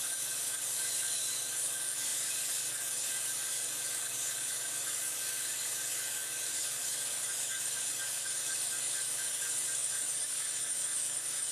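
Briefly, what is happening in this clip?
Big Dog 7x14 mini lathe and a tool-post grinder built from a flexible-shaft carving grinder, both running: a steady motor drone with a constant high whine.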